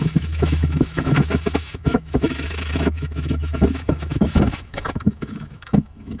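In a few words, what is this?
handling noise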